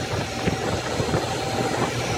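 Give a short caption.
Motorcycle riding along at about 45–50 km/h.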